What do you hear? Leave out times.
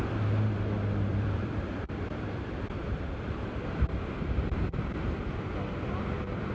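Steady roar of rushing whitewater from Niagara Falls and the river below, a dense even rush with wind buffeting the microphone.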